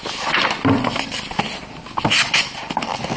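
Pages of a picture book being turned by hand: paper rustling, with a few soft knocks as the book is handled.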